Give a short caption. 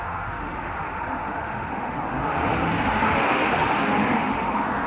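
A road vehicle passing close by in the street.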